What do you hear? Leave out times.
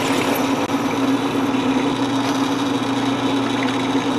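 Drill press motor running at a steady hum while the bit bores string-through holes in the wooden guitar body through a plywood template.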